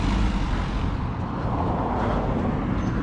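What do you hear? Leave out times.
Small box truck passing close by.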